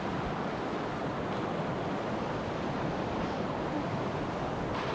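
Water rushing over a weir: a steady, even rush with no breaks.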